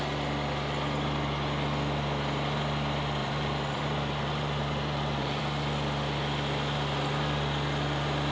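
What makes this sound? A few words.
tractor engine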